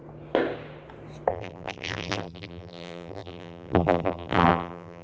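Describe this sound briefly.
Small wooden box being handled.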